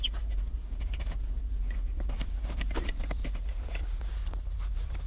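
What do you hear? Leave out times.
Scattered small clicks and fabric rustling as a truck sleeper-cab bunk curtain is hung, its hooks snapping into the ceiling track. A steady low hum runs underneath.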